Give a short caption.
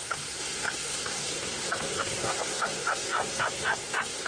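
Red-legged partridge calling.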